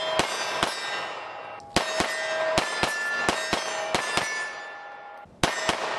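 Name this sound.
pistol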